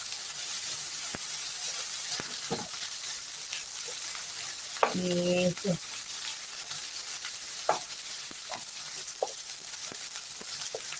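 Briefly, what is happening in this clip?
Shrimp and chilies sizzling in oil in a nonstick frying pan, a steady high hiss. A wooden spatula scrapes and taps the pan in scattered clicks as the food is stirred and turned.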